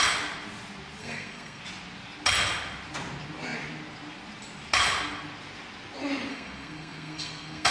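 Iron weight plates on a heavily loaded barbell clank and rattle with each rep. There are four loud clanks, about two and a half seconds apart, each with a short metallic ring, and lighter knocks in between.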